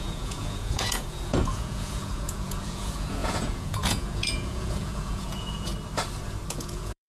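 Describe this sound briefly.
Metal projector parts (DMD heat sink and optical housing) clinking and knocking against each other and the wooden workbench as they are handled, a few sharp clicks over a steady low hum.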